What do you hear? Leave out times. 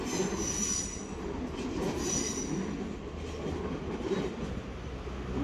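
Regional electric train rolling across the station tracks and points, with a steady rumble and scattered clacks of wheels over rail joints.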